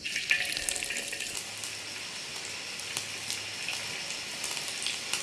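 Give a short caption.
Batter-coated small fish deep-frying in hot oil in a wok.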